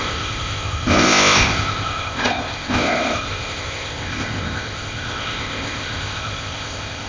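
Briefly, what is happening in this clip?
Can-Am Outlander ATV engine running and pulling under changing throttle as it is ridden over rough dirt trail.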